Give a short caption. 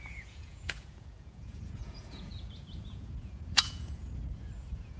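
Low wind rumble on the microphone with birds chirping, and a few sharp knocks from a hand post-hole auger being worked in the soil.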